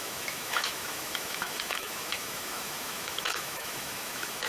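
Light plastic clicks and ticks from a Zuru X-Shot Reflex Revolver TK-6 toy foam dart blaster being handled, with a sharper double snap about three and a half seconds in and another single snap near the end.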